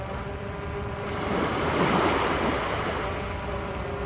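Wind and small waves rushing on a lakeshore, swelling to a peak about two seconds in and easing off, over the steady buzz of a 3DR Solo quadcopter's propellers.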